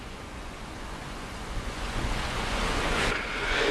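Steady rushing background noise with a low rumble on the microphone, swelling slightly near the end.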